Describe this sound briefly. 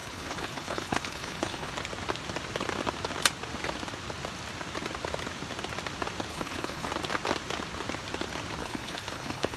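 Rain pattering steadily, mixed with the crackle of wood kindling burning in a Solo Stove Campfire wood stove.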